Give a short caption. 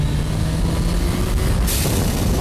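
Turbocharged Suzuki Hayabusa inline-four engine accelerating hard, its pitch climbing.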